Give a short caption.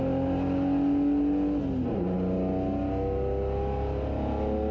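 Holden HQ race car's straight-six engine at full throttle, heard onboard.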